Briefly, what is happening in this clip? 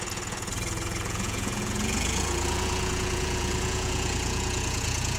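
John Deere 5050 D tractor's three-cylinder diesel engine running under load as the tractor drives through deep mud.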